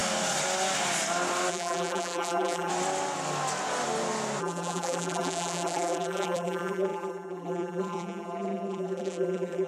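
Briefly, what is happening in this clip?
Engines of several small hatchback race cars revving hard on a dirt track, their pitch climbing and dropping again and again as they accelerate and lift off through the corners.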